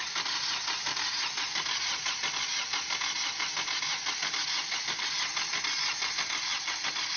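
Starter motor cranking a Hyundai Verna diesel engine that does not fire, a steady churning with an even rhythmic pulse. The cranking pushes diesel through the fuel lines to bleed air from the fuel system after an engine rebuild.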